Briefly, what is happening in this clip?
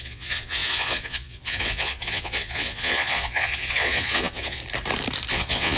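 Foil wrapper of a trading-card pack crinkling and tearing as it is ripped open and peeled off the cards: a dense run of crackles.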